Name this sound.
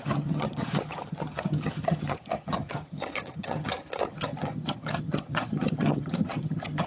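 horse hooves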